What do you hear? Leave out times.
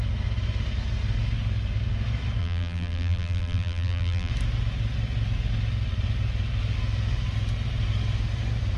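Land Rover Discovery's engine idling steadily close at hand, with an ATV's engine running nearby.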